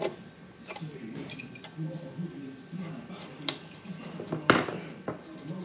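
Small steel parts of a key cutting machine clinking and tapping as the cutter wheel, washer and nut are handled on its spindle: half a dozen separate sharp metallic clicks, the loudest about three quarters of the way through.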